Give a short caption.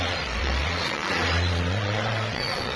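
Hino 500 dump truck's diesel engine labouring as the truck pulls slowly past close by, its deep note repeatedly rising and falling with the throttle. A gritty rumble of tyres on the dirt road runs underneath.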